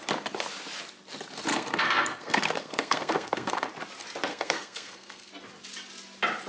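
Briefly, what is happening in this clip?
Rummaging through a cluttered kitchen drawer: plastic bags and wrap crinkling, with clicks and knocks of small items being moved.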